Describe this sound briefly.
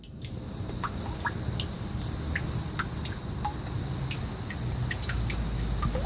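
Water dripping and plinking into a tilapia tank fed by hoses: scattered small drips over a low steady rumble that grows louder.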